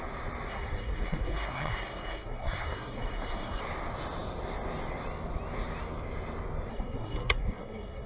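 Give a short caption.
Handheld propane torch hissing as the gas comes on.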